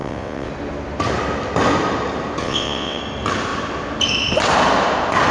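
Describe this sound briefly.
Badminton rally.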